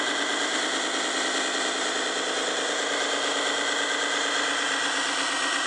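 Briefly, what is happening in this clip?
Radio-controlled model truck driving, its engine sound running steadily with a pitch that rises and falls slowly as it moves.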